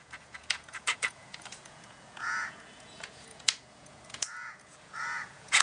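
Scattered small plastic clicks and taps as a yellow RJ45 Ethernet plug is fumbled at and pushed into a MacBook Pro's Ethernet port, the sharpest of them the loudest sounds. A bird calls three short times in the background, about two seconds in, then twice near the end.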